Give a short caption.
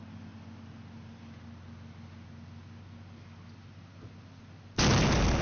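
A steady low hum with a few sharp faint clicks.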